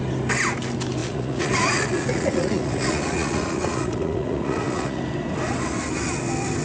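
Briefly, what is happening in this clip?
Radio-controlled scale Land Rover Defender crawler driving slowly through loose gravel, its small electric motor and gears whining steadily and its tyres crunching on the stones.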